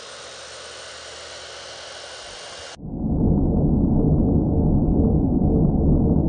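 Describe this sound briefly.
Circular saw running.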